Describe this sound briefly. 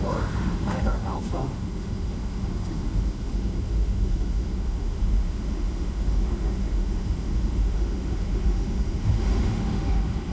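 Boeing 737-700 cabin while taxiing, its CFM56-7B turbofan engines at taxi idle: a steady low rumble with a hiss over it.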